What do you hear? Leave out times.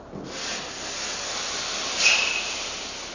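Wide drywall taping knife scraping joint compound across ceiling seams.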